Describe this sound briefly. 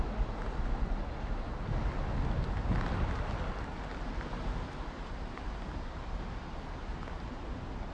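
Wind buffeting the microphone over the rumble of an electric train running away down the line, slowly fading.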